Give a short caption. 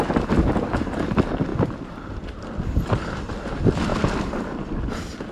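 Mountain bike descending a dirt trail at speed: tyres rolling over loose dirt with frequent knocks and rattles from the bike over bumps, and wind buffeting the camera microphone.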